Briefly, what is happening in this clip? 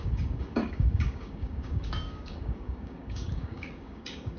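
A metal spoon tapping and scraping against a ceramic rice bowl in irregular clicks, with a few sharper clinks, over chewing.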